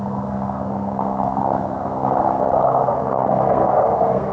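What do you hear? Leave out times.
Mi-8 military helicopter flying past, its rotor and engines heard as a steady rushing drone.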